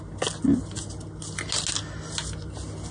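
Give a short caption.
Pump-spray bottle of Tim Holtz Distress Oxide spray misting onto paper tags.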